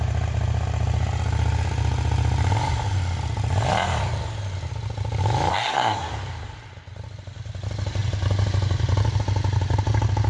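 Brabus 1300 R motorcycle's V-twin engine, just started, running and revved through its twin-tip exhaust: two short blips up and back down about three and a half and five and a half seconds in, then running louder and steadier near the end.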